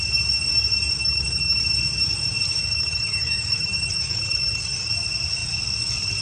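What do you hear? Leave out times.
Insects droning steadily on one unbroken high pitch with a fainter lower pitch beneath it, over a low rumble.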